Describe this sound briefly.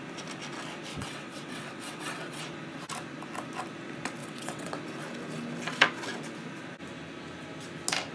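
Metal spring clamps being handled, opened and set down while they are taken off a bent-wood blower housing ring: a string of light clicks and clacks.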